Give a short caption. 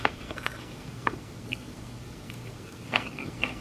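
Close-miked eating: chewing and crunching of a raw kale salad, with irregular crisp crunches and small clicks throughout.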